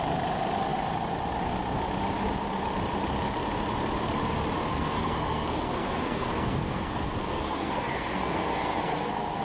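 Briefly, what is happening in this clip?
Go-kart running flat out on an indoor track, heard from on board: a steady motor drone with a high whine that rises and falls in pitch as the kart speeds up and slows for the corners.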